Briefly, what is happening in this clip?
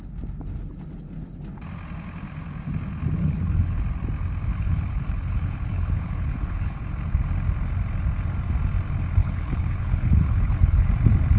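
Belarus MTZ tractor's diesel engine running under load while it pulls a round baler through windrowed hay, with the baler's mechanical clatter on top. It grows gradually louder as the machine comes closer.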